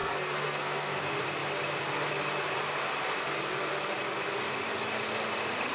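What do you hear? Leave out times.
Electric mixer motor running steadily with a high whine, its metal shaft stirring a chlorine-bleach slurry of calcium hypochlorite and soda ash in a plastic barrel.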